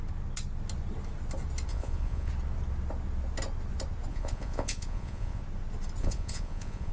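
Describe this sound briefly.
Small metal clicks and ticks of screws and hardware being handled and threaded by hand into a shifter box cover.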